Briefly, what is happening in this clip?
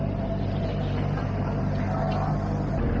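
Outboard motor of a MacGregor 26X sailboat running steadily at cruising speed.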